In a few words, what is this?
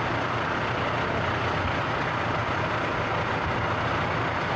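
vehicle engine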